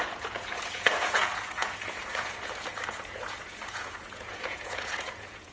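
Live crabs clicking and scraping their legs and claws against a plastic bowl, with a louder clatter at the start and sharp clicks about half a second in, then lighter ticking that fades.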